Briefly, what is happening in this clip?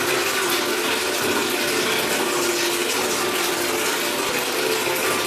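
A steady rushing noise, like water running, with faint held low tones underneath.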